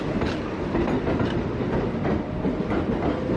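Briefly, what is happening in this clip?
R68 subway train running into the station and along the platform.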